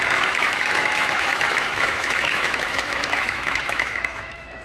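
Audience applauding, the clapping fading away about four seconds in.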